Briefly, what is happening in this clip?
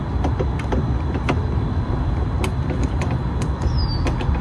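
Scattered light clicks and taps of a Torx screwdriver being handled at the edge of a car door, over a steady low outdoor rumble.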